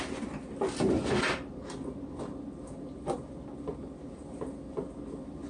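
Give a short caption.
Pancake batter being made in a bowl.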